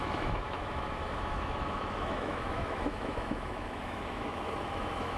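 Ford TW-25 pulling tractor's engine idling steadily.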